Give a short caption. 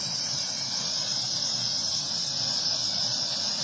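Small gas-cylinder stove burner hissing steadily under a metal kettle.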